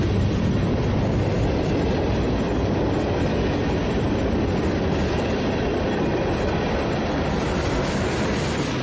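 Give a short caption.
A freight train's cars rolling past at close range: a loud, steady rolling rumble with wheel clatter on the rails.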